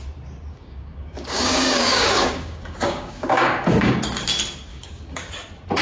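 A small cordless drill-driver runs for about a second, driving a screw into a metal telescopic drawer slide. A few sharp knocks follow as wooden spacer blocks are pulled out and drop. A second short burst comes near the end.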